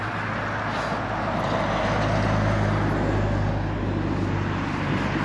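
Steady rumbling road noise from a loaded touring bicycle and trailer rolling along a rough path, with wind on the microphone, growing louder towards the middle and easing off near the end.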